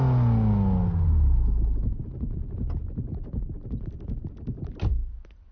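Peugeot RCZ R's turbocharged 1.6-litre four-cylinder engine, its note falling steadily in pitch over the first two seconds, then a low rumble with scattered ticks. About five seconds in, a car door shuts with one sharp thud, followed by a few faint clicks.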